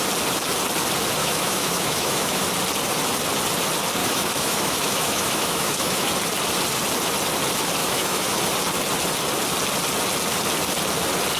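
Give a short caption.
Steady rain falling on leaves: an even hiss with scattered ticks of single drops.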